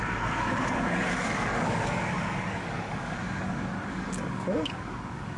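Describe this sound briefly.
A passing road vehicle heard through the car's open window.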